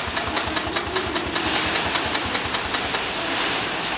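Sailmaster 366-76-12 heavy-duty industrial zigzag sewing machine stitching thick sailcloth: a fast, even clatter of needle strokes. It stops shortly before the end.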